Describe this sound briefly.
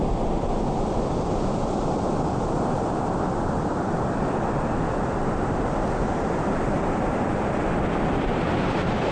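Ocean surf breaking and washing up a sand beach: a steady rush of white water.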